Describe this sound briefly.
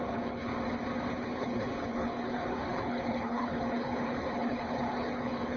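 Self-propelled swather running steadily as it cuts sorghum-sudangrass, heard from inside the cab: an even mechanical drone with a strong steady hum that does not change.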